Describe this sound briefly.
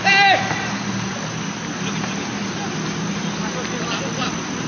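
Football match sounds on a grass pitch.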